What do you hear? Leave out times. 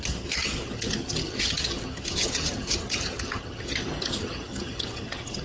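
Young macaque chewing food close to the microphone.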